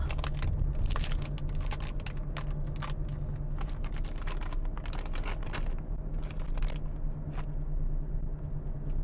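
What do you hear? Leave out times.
A motor vehicle's engine running steadily with a low hum.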